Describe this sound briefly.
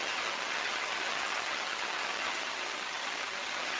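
Steady rain pouring down, a dense, even hiss of drops on leaves and surfaces.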